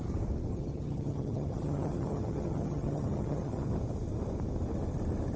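Steady wind rush on the microphone mixed with road and engine noise from a moving motorcycle. The sound drops out for a moment at the very start, then carries on evenly.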